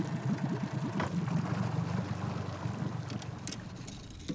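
Outboard motor on a jon boat running under way over water, a steady low rumble that fades lower near the end.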